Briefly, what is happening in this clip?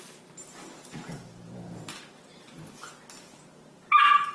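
A Labrador retriever and a Chesapeake Bay retriever puppy play-wrestling.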